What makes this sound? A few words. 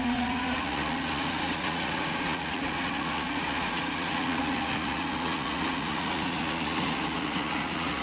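tractor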